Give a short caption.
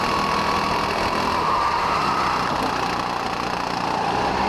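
Onboard sound of a Sodi RT8 racing kart's four-stroke engine running hard, its pitch wavering gently up and down as it brakes and accelerates through the corners.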